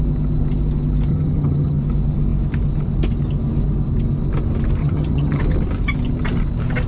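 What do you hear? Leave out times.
Mercedes-Benz Actros truck's diesel engine running steadily under way, heard from inside the cab on a rough gravel quarry track.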